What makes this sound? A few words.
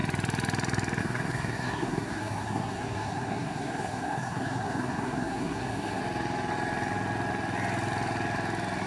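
power tiller engine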